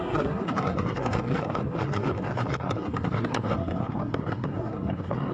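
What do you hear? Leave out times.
Wind and road noise from a vehicle cruising at highway speed, buffeting heavily on the phone's microphone, with a faint steady whine underneath and crackles from the wind hitting the microphone.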